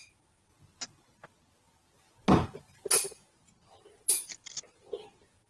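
Darts being pulled out of a dartboard and gathered in the hand: a few sharp knocks and clicks, the loudest about two and a half seconds in and the rest over the following three seconds.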